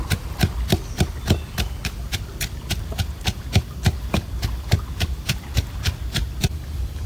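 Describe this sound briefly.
River water running steadily.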